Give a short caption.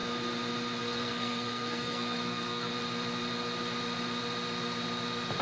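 Homemade 3D printer running mid-print: a steady mechanical hum made of several constant tones.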